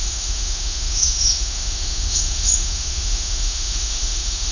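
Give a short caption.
Outdoor woodland ambience: a steady high hiss with many short, thin bird chirps scattered throughout, over a low rumble.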